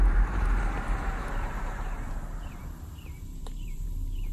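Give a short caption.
Roadside traffic noise.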